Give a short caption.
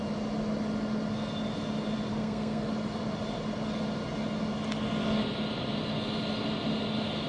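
A bucket truck's Cummins ISL9 inline-six diesel running steadily, with a constant hum.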